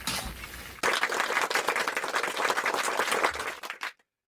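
Chicken wings deep-frying in a pan of hot oil: a quiet sizzle, then a sudden loud, dense crackle about a second in that cuts off abruptly near the end.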